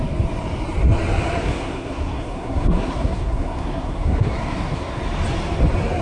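Greater Anglia Class 745 electric multiple unit rolling past close by as it runs in along the platform: a steady rumble of wheels on rail with a few low thumps. The noise drops away near the end as the rear of the train passes.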